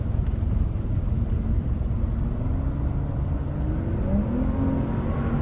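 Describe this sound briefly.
Bass boat outboard motor running under way.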